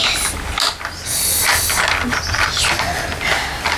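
Hard plastic toy clicking and rattling as it is handled, with a sharp knock just before a second in.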